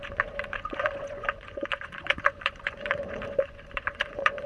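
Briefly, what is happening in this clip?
Underwater sound picked up by a submerged camera: constant fine crackling clicks over water gurgling and sloshing, with a few slow swells of water movement.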